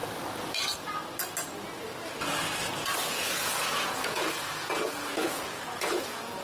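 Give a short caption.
Wide flat noodles and egg sizzling in a steel wok, with two metal spatulas scraping and clacking against the pan in quick, irregular strokes as the noodles are tossed.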